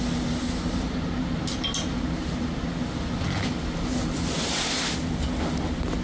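Fiberglass ductboard being trimmed and handled: a few light clicks and a short scrape, then a longer, louder scrape about four and a half seconds in as the board is lifted off the concrete floor. A steady low hum runs underneath.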